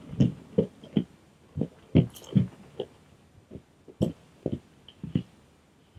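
Eurasian brown bear eating, a string of irregular crunching chews and bites, two or three a second, with short pauses between groups.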